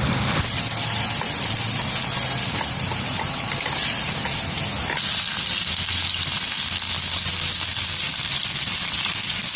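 Food frying: a steady sizzle with a few light clicks.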